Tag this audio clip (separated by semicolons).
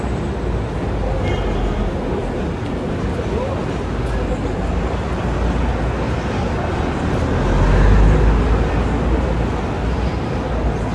ambient; ambiente; birds; burburinho; buzz; carros; cars; cidade; city; day; dia; field-recording; moto; motorcycle; noise; passaros; rua; ruido; street; traffic